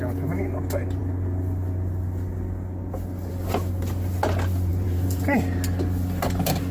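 Scattered sharp clicks and taps of hand tools and metal parts in a car's engine bay as a bolt is worked on, over a steady low hum. The clicks come singly, starting about halfway through.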